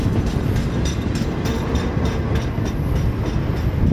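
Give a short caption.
Freight cars rolling past close by: a steady low rumble of wheels on rail.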